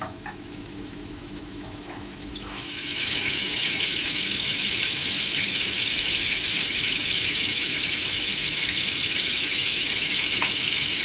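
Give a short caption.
Butter melting and sizzling in a hot frying pan.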